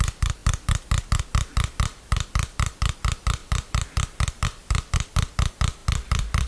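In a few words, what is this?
tapping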